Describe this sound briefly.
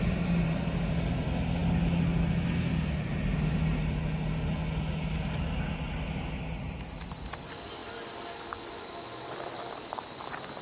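Low rumble of a freight train with a steady diesel engine drone, slowly fading.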